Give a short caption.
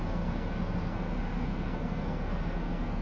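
Heavy engine running steadily with an even, unchanging hum.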